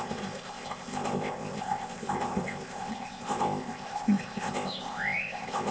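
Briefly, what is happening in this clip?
A steady thin jet of water spraying onto a toy backhoe loader and splashing into wet sand.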